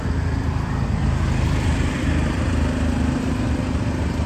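A motor vehicle engine running with a steady low rumble, a little louder around the middle.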